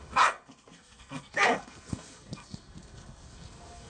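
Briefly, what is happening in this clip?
Two dogs barking repeatedly during a game of tug with a Jolly Ball.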